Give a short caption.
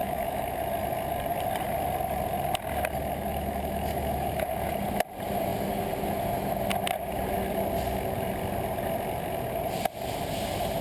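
Steady rumble of wind and road noise on a bicycle-mounted camera's microphone while riding in city motor traffic.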